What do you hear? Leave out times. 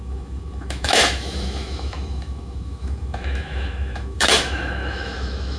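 Stanley knife blade clicking and scraping against the edge of a CD as it is worked in to split the layers.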